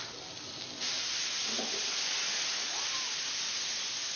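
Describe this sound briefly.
Beef steak sizzling on a steel teppanyaki griddle.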